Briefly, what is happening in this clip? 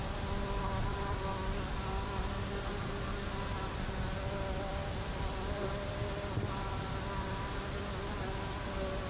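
Bumblebees buzzing faintly inside their nest box.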